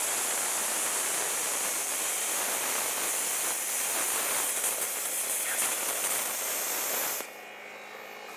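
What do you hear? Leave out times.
Plasma cutter cutting a steel car wheel rim, going back over the cut to burn through the metal.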